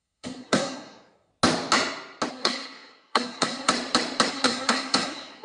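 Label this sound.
hammer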